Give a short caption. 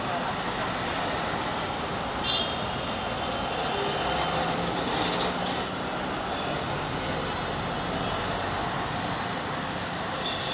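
Steady street traffic noise with the murmur of people talking in the background.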